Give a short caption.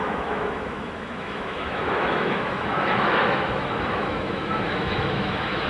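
Boeing 787 Dreamliner's twin turbofan engines on a low pass.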